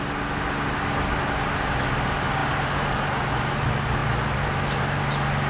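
A steady low mechanical hum with a rushing noise beneath it, with a few faint, short, high bird chirps, the clearest about three seconds in.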